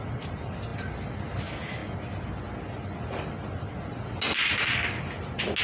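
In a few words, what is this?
knock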